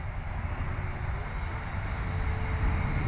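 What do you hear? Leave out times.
Wind buffeting the microphone.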